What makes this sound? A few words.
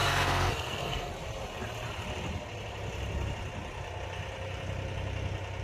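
tractor engine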